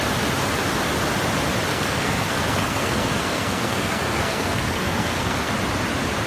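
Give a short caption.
Waterfall and the rocky stream below it rushing, a loud, steady roar of falling and tumbling water.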